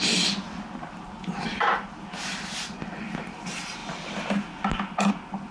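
Small handling noises: soft rustles and scrapes with a few sharp clicks, one of them about four and a half seconds in, as small parts are worked by hand.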